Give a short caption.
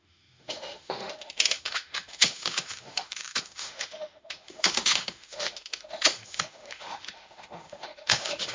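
The paper cone of a small oval 3 W speaker being torn and peeled out of its metal frame by hand. There are a couple of sharp clicks.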